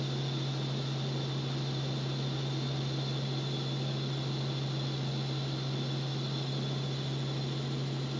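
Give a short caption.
Helicopter cabin noise in steady cruise flight: a constant low drone with a steady high whine over a broad rushing noise, unchanging throughout.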